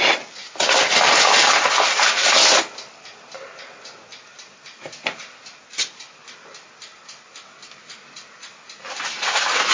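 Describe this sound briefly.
Flour being scattered and brushed across a granite countertop by a hand in a rubber glove.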